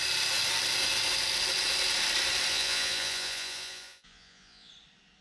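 Power tool cutting a slit down an old bearing's outer race, a loud steady high-pitched cutting noise for about four seconds that stops abruptly. The slit race will serve as a driver for knocking in the new bearing.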